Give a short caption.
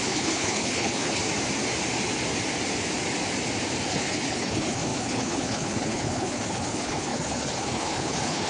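Loud, steady rushing of white water pouring over a rocky mountain waterfall.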